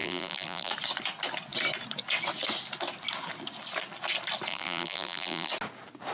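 Lion cubs sucking on milk bottles: a rapid, irregular run of clicks and smacks.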